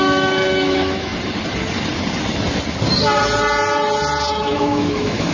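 Horn of a CC206 diesel locomotive sounding two long chord blasts, the first at the start and the second about three seconds in, over the rumble of a passing train.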